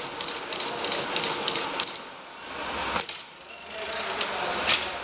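Automated assembly machinery running, with rapid mechanical clicking at about five clicks a second. The clicking drops away about one and a half seconds in, a single sharp click comes near the middle, and the clicking picks up again near the end.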